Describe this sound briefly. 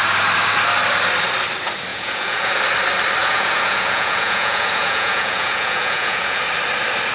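Scania V8 diesel truck engine running steadily, heard from inside the cab as the truck moves slowly.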